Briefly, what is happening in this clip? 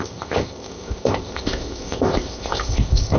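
Hiker's boots stepping down a rocky, gravelly trail.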